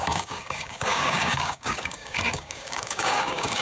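Cardboard trading-card blaster box being opened by hand. A sharp click as the flap comes free, then two stretches of scraping and rustling as the packs slide out of the box.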